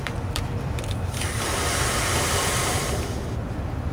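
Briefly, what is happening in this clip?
A large latex party balloon being blown up by mouth: two long blows of air into it.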